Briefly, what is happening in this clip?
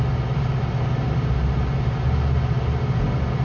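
A steady low mechanical hum with an even rushing noise, running unchanged throughout.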